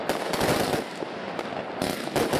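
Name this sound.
fireworks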